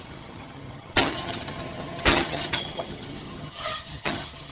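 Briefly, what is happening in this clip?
A small hatchback being smashed by hand and foot.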